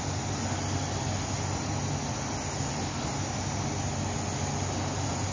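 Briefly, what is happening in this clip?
Steady hiss of a compressed-air gravity-feed spray gun spraying paint, over the continuous hum of the spray booth's ventilation fans.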